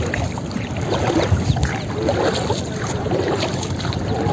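Water lapping and splashing around a wooden rowing boat as it is paddled along.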